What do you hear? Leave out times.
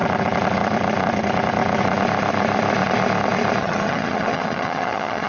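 Honda Tiger's single-cylinder four-stroke engine, bored out to 270cc and fitted with an aftermarket exhaust, running steadily with a fierce, dense note.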